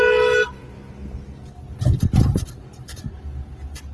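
Car horn honking in one steady blast of about two-thirds of a second, a signal to the driver ahead, heard from inside the car. About two seconds later comes a short burst of noise as loud as the horn.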